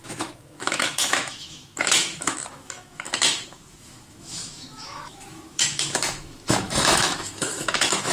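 Manual pull-cord food chopper (Smart Pull n Chop) pulled several times, each pull spinning the blades through vegetables in the plastic bowl as a short clattering, clicking burst. The pulls come closer together near the end.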